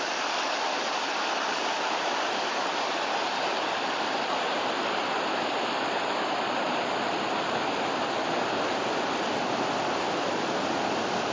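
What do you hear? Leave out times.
The Vydra, a rocky mountain river, rushing steadily: an even, unbroken rush of water that holds the same level throughout.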